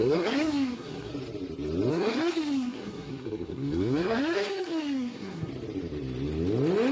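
Kawasaki ZX-25R's 250 cc inline-four, breathing through an Akrapovic carbon slip-on muffler, revved repeatedly with the bike standing: each blip climbs quickly to a high-pitched wail and falls back, about every two seconds, with a fourth rev climbing near the end.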